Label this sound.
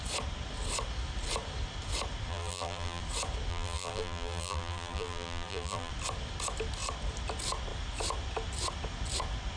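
grinding stone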